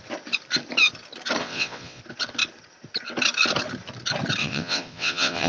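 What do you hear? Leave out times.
Mountain bike clattering over tree roots and dry leaf litter on a fast descent: a run of irregular sharp knocks and rattles with rustling tyre noise.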